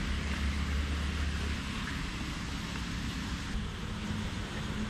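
Tata Nexon idling close up: a steady hiss with a low hum under it, and a deeper rumble that drops away about two seconds in.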